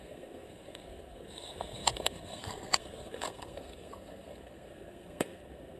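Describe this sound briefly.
Steady rush of a small creek where water spills over a rock into a pool.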